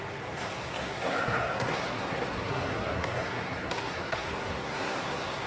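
Ice hockey play: skates scraping the ice over a steady hiss, with a few sharp clacks of sticks and puck, about one and a half seconds in and twice around three and a half seconds in.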